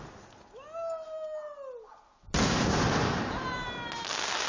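An aerial firework shell bursts with a sudden loud bang about halfway through. A long crackling decay follows, with a second surge of crackle and thin falling whistles near the end. Before it, the tail of an earlier bang fades and a short rising-then-falling cry sounds.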